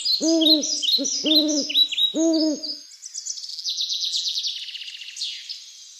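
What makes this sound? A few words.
owl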